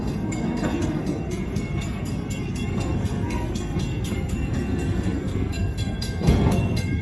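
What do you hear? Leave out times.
Freight train rolling through a level crossing.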